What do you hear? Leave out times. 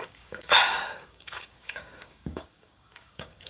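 Close-miked mouth sounds from the last mouthful.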